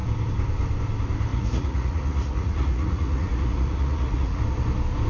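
Steady low background rumble, like a motor or engine running.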